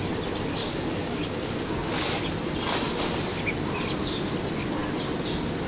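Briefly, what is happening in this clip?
A cluster of honey bees hums steadily.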